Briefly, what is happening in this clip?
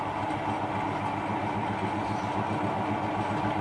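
Small metal lathe running steadily, a constant motor-and-gear hum with a whine, as a miniature twist drill in a drill chuck bores into the spinning workpiece.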